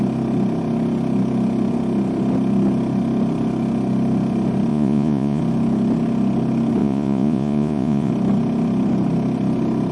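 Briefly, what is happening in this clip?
Small boat's outboard motor running steadily at constant speed, carrying the boat across the water.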